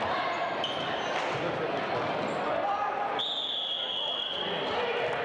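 Gym game sound: a basketball bouncing on the hardwood under the steady talk of spectators. About three and a half seconds in, a referee's whistle blows one long, high blast that stops play.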